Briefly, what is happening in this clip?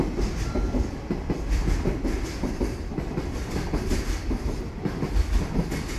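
Container freight train hauled by an EF210 electric locomotive passing close by, its wagon wheels clattering in a steady rhythm over the rail joints under a deep rumble.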